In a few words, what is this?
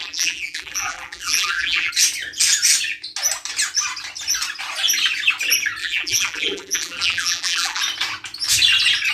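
budgerigar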